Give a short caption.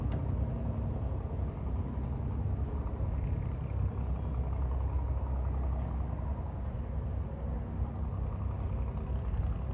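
Steady low rumble of engines and traffic.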